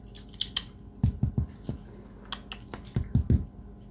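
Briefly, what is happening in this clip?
A cat retching up a hairball.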